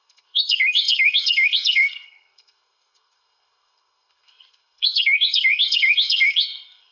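Carolina wren singing: two songs a few seconds apart, each a quick run of about five repeated phrases that fall in pitch.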